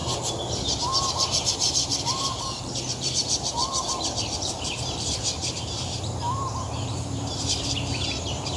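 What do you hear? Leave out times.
Small birds chirping.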